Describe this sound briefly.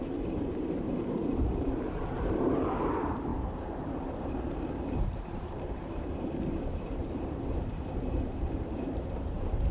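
Wind buffeting the microphone over the hum of mountain bike tyres rolling on a tarmac road.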